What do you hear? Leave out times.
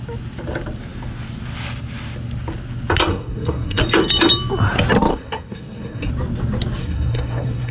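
Metal clinks and rattles of hand tools and parking-brake cable hardware being worked by hand.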